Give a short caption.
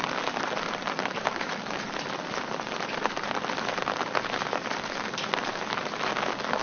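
Steady rain falling, with the quick ticks of many individual drops striking close by.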